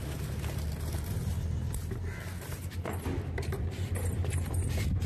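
Scissors snipping among dry bitter gourd vines, with rustling and a few sharp clicks scattered through, over a low steady rumble.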